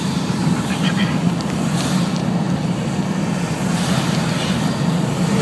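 Steady low drone of a car heard from inside the cabin, the engine and road hum holding at an even level.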